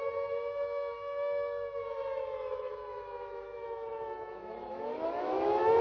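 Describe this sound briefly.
Outdoor civil-defence warning siren.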